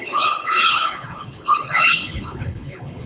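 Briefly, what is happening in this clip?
Young children shouting and calling out in high voices in a school gym, over the general talk of people on the floor.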